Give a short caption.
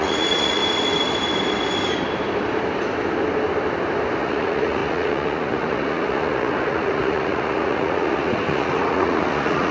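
M62 diesel locomotive running past with a steady engine hum and rail noise.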